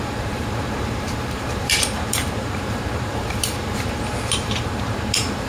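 Scattered small metallic clicks and clinks, about half a dozen over several seconds with the sharpest about one and a half seconds in, as a wheelchair caster wheel and its bolt and bushings are handled and fitted back into the caster fork.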